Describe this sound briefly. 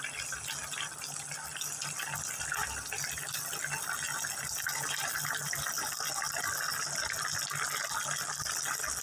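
Thick spinach and dhal curry bubbling in the pot as it simmers, a wet popping and gurgling.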